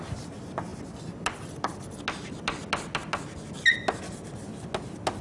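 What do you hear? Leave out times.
Chalk writing on a chalkboard: a string of short taps and scrapes at an uneven pace as the letters are formed.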